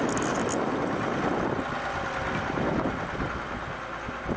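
Deutz-Allis 7120 tractor's diesel engine running as the tractor drives off, its sound easing slightly as it moves away.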